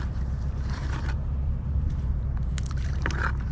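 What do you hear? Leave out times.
Steady low rumble of outdoor ambience at the water's edge, with scattered short clicks, scrapes and small sloshing sounds of fishing gear being handled.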